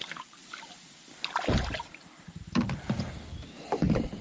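Several dull thumps and knocks against a plastic kayak hull as a just-landed smallmouth bass is handled aboard, the loudest a little under two seconds in.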